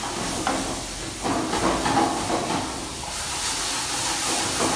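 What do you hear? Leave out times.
Food sizzling and frying in a hot pan over a gas burner, stirred with a utensil that knocks and scrapes against the pan now and then.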